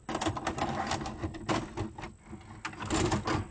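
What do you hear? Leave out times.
Philips VR402 VHS video recorder ejecting a cassette and drawing it back in: a run of clicks and clunks from the front-loading mechanism, with its motor whirring and the cassette sliding in the slot.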